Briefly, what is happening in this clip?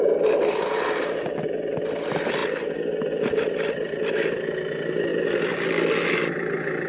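Kyosho Blizzard RC snowcat's electric motor and gear drive whining as it drives its tracks through deep powder snow, the whine dropping out briefly a few times as the throttle comes off.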